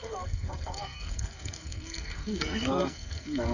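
Voices of several people chatting and exclaiming, with a steady low rumble underneath.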